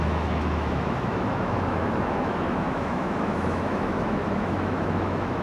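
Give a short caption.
Steady city traffic noise mixed with the rumble of an elevated subway train approaching around a curve on a steel viaduct.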